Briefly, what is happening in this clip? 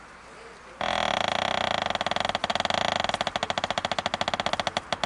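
A bell rung rapidly.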